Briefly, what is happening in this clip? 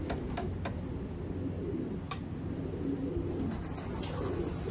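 Domestic pigeons cooing over and over, with scattered sharp clicks. A faint steady hum lies under the first part.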